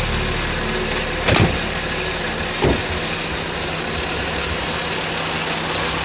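Car engine idling with a steady low hum while two car doors slam shut, one about a second in and the other about two and a half seconds in. The first slam is the louder.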